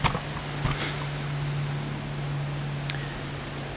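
A steady low hum with a few faint rustles and knocks from a rubber pond liner being pulled into place.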